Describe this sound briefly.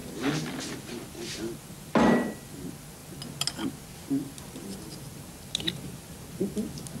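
Glass bottles and dishes clinking and knocking on a kitchen counter as they are handled, with a few sharper knocks.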